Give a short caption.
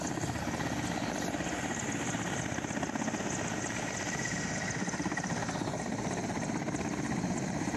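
Military transport helicopter hovering low, its rotor chop and engine noise running steadily and loudly, with a thin steady high tone over it.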